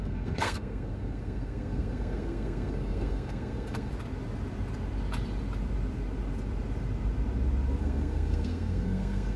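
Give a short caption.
Low, steady rumble of a car idling, heard from inside the cabin.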